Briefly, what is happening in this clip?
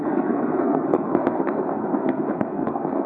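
Fireworks going off at a distance.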